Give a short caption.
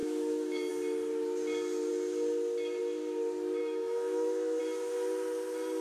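Steam locomotive's chime whistle blown in one long, unbroken chord of several tones.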